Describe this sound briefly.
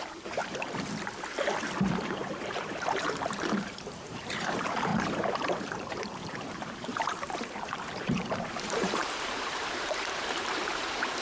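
Canoe paddles dipping and pulling through calm water, with small splashes, drips and clicks from the strokes.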